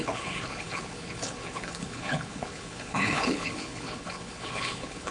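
A person chewing a mouthful of fried chicken wings, with soft wet clicks and smacks from the mouth and one louder, short throaty mouth sound falling in pitch about three seconds in.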